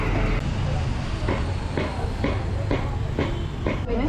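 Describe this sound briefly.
City street ambience.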